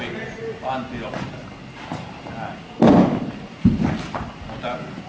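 An iron shot put landing on the hall floor: one loud, echoing thud about two and a half seconds in, then a second thud under a second later.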